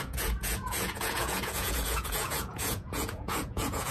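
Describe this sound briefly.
Hand tools working thermocol (expanded polystyrene) foam. First a blade cuts through the foam with a dense scraping.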